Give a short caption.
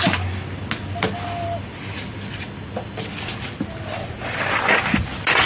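Thin flatbread being turned and lifted on a hot domed griddle with a wooden stick: scattered light taps and dry rustles of the dough and stick.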